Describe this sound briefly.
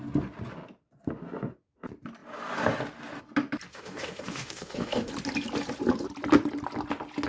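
A few knocks as rusty metal dividing-head parts are set into a plastic bucket.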